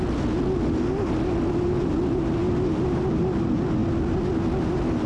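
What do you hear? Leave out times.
Racing hydroplane's engine running at speed, heard from onboard the boat: a steady, loud drone whose pitch wavers slightly up and down as the hull rides the chop, over rushing wind and spray.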